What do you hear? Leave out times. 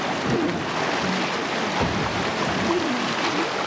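River rapids rushing and splashing past the side of a river boat as it runs through whitewater.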